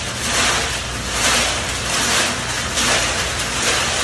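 Paper entry slips tumbling inside a hand-cranked brass wire-mesh raffle drum as it turns, a rhythmic swishing rustle a little faster than once a second.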